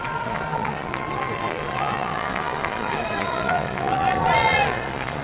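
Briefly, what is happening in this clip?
Large stadium tennis crowd between points: many voices chattering and calling out over one another, with a few shouts standing out.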